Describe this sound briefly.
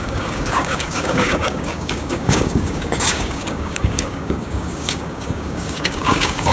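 Golden retriever puppies panting as they play, with scattered knocks and scuffs.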